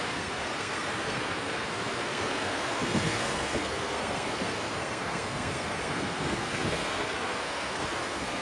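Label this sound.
ocean surf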